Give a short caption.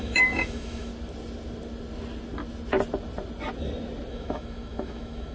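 Metal fork clinking and scraping against a ceramic mug as it digs into a mug brownie.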